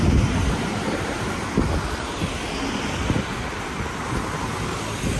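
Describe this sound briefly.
Street traffic with cars passing.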